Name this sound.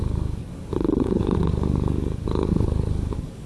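animal rumble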